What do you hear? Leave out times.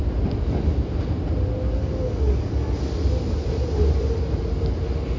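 Hankyu 7000-series electric train (set 7011F) running, heard from inside the car by the doors.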